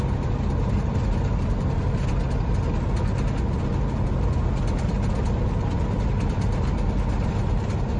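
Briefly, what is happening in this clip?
Peterbilt 379 truck's diesel engine running steadily at about 1,300 rpm while cruising at highway speed, heard from inside the cab with road noise.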